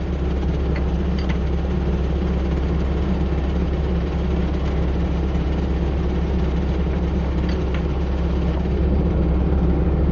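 An engine idling steadily with a low, even drone. A few faint metallic clicks come from a ratchet working engine bolts.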